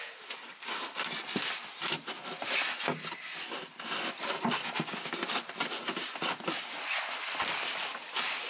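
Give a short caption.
Power drill running in short bursts, driving screws to fix a wooden panel in place.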